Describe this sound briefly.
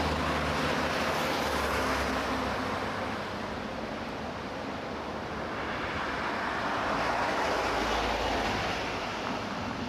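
Road traffic: vehicles pass one after another, each swelling up and fading away.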